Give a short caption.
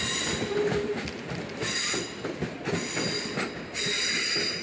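Class 350 Desiro electric multiple unit moving away over curved pointwork, its wheels squealing in about four short high-pitched bursts, with clicks of wheels over rail joints and crossings. It grows fainter as it goes.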